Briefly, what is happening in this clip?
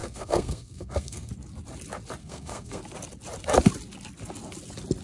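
Knife shaving the dirty base off a king bolete's stem close to the microphone: a run of irregular soft scrapes and crunches as the blade pares the firm flesh, a few strokes louder than the rest.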